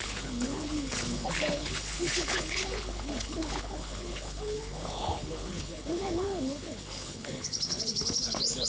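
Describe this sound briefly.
Low, indistinct voices with scattered sharp clicks.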